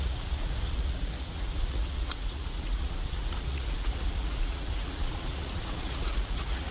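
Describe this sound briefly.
A stream running, with small crackles of roasted chicken being torn apart by hand.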